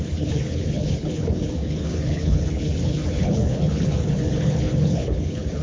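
Tap water running steadily and splashing over plastic dishwasher parts as they are rinsed in a bathtub.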